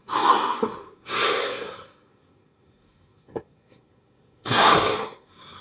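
A man taking hard, noisy breaths while doing heavy barbell squats. Two come close together in the first two seconds and a third about five seconds in, with a faint click between them.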